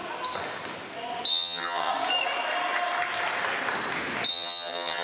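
Dodgeballs bouncing and smacking on a wooden sports-hall floor, with players shouting and calling across the echoing hall. The sharpest hits come about one and a half seconds in and again around four and a half seconds.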